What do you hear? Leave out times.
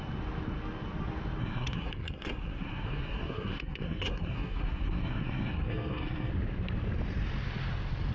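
Wind buffeting the microphone and the rush of a mountain bike's knobby tyres on asphalt as it descends a road.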